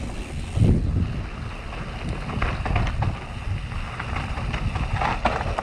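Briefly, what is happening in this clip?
Canyon Neuron CF9 mountain bike rolling downhill on a dirt and gravel trail.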